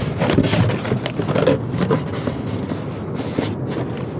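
A cardboard box being folded shut and handled on a wooden table: a few scattered scrapes and light knocks over a low hiss.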